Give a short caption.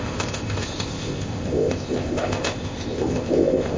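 Many domestic pigeons cooing at once, a continuous overlapping chorus of low, warbling coos, with a few sharp clicks scattered through it.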